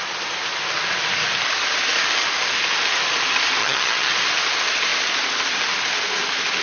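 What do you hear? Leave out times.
HO-scale Märklin model train rolling past on the layout's track.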